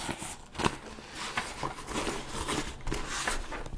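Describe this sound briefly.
Stainless steel canteen cup lid clinking against the metal cup kit as it goes into the bag, a few sharp metallic clinks.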